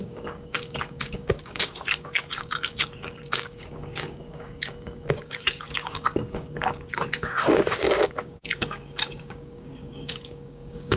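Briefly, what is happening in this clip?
Close-miked mouth sounds of a person eating spicy braised fish: wet chewing and biting, with many short sharp clicks and smacks. A faint steady hum runs underneath.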